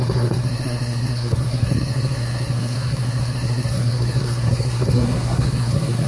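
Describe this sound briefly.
Reef aquarium sump equipment running: the protein skimmer's and return pumps' steady low hum, with a faint steady higher tone.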